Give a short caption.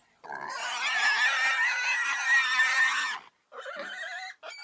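Pigs squealing.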